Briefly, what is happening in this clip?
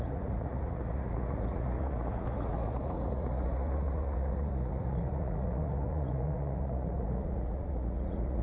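Car driving.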